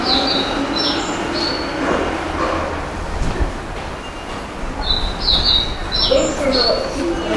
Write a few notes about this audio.
at the hanzomon subway station with only recorded voices speaking